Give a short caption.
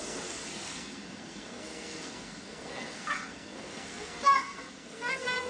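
A toddler squealing and babbling excitedly in short, high-pitched bursts over a steady hiss.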